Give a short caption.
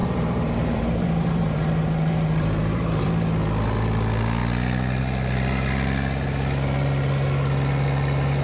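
Fiat 70-66 tractor's four-cylinder diesel engine running steadily, heard from inside the cab while mowing.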